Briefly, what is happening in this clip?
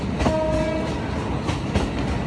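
Yangon Circular Line passenger train running, heard from the carriage window: a steady rumble with the wheels clacking over rail joints.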